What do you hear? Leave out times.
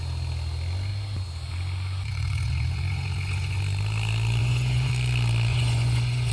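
Kubota L3608 tractor's diesel engine running steadily while pulling a disc plough through the soil.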